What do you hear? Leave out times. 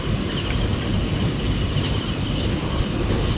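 Crickets trilling in one steady, high-pitched drone, with a fainter, lower trill beneath it.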